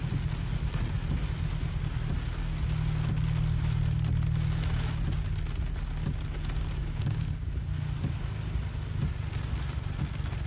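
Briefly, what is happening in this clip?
Heavy rain pelting a car's windshield and roof, heard from inside the car, with scattered sharper drop impacts over a deep steady rumble.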